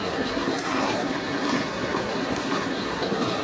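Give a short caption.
Large jungle knife cutting and tapping into a green bamboo tube, a scatter of sharp, irregular knocks and chops, over a steady rushing background noise like running water.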